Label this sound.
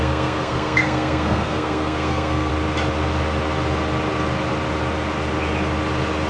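machine hum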